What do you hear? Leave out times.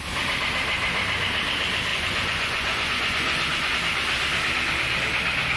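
Steady machine noise with a low hum, typical of an engine or machinery running in a workshop.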